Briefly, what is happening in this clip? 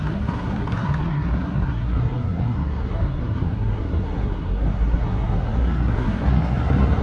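City street traffic: motor vehicles running along a cobblestone street.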